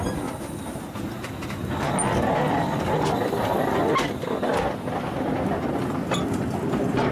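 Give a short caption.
Narrow-gauge steam locomotive and ballast wagons rolling past close by, the wheels clattering and clicking over the rail joints.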